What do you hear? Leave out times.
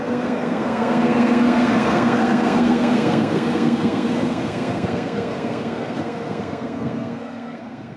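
Matterhorn Gotthard Bahn HGe 4/4 II electric rack-and-adhesion locomotive No. 5 running light past on a shunting move around its train. A steady hum runs throughout.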